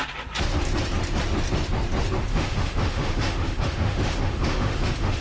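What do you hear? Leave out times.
Working steam locomotive heard across several quick cuts: a steady hiss with clatter.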